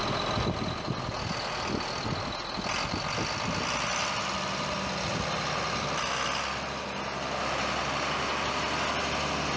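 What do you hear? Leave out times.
John Deere 4955 tractor's 7.6 L six-cylinder turbo diesel engine running steadily at idle.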